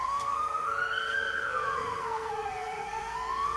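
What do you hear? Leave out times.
Alarm siren wailing.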